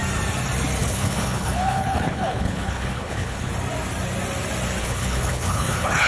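A motorcade of cars and police motorcycles passing close by, its engines giving a low steady rumble, with faint voices from onlookers.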